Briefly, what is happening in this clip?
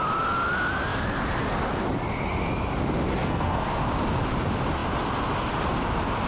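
Airflow buffeting a camera microphone held out on a selfie stick in paraglider flight: a steady, loud rush of wind noise, with a few faint whistling tones gliding up and down in pitch.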